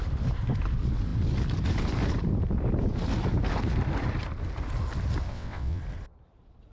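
Wind buffeting the microphone over the rumble and rattle of a mountain bike riding fast over rough, rutted ground. It cuts off suddenly about six seconds in, leaving a much quieter stretch with a few faint knocks.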